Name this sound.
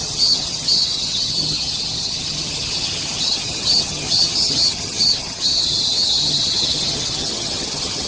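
insects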